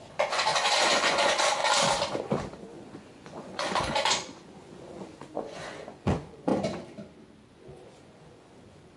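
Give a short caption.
Plastic parts of an upright vacuum cleaner being handled with the motor off.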